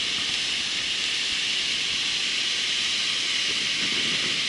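Wind blowing steadily, a constant hiss with a low, unsteady rumble of wind buffeting the microphone.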